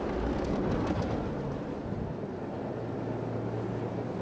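Diesel engine of Beaufort & Morehead switcher locomotive 1860 running: a rough, steady rumble, loudest in the first second or so, with a steady low hum joining it from about halfway to near the end. The engine has just been returned to running order after years out of service.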